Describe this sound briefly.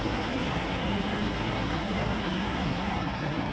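Heavy diesel engines of a tractor and truck running, working to tow the truck out of snow.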